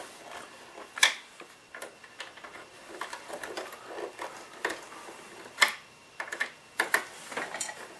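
Small screwdriver turning a screw into the plastic hull of a 1/16 scale RC tank model, with irregular light clicks and scrapes of plastic; sharper clicks stand out about one and five and a half seconds in.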